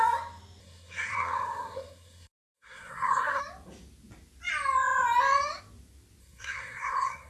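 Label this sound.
cat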